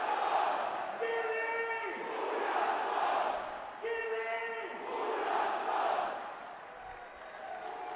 Idrettsveien, Bergen, Norge - Goal!
At the game, the local fotball team (BRANN) scores a goal (at the 40 sec mark. gets loud).
Recorded with a ZOOM H1 right in front of the local supporters at a low gain due to sudden loudnes.
Bergen, Norway, 21 April